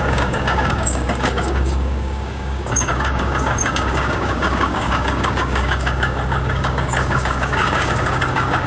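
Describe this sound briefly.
Small crawler bulldozer's diesel engine running hard.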